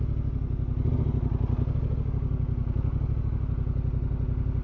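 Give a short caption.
Yamaha Ténéré 700's 689 cc parallel-twin engine running steadily at low revs while the bike is ridden slowly.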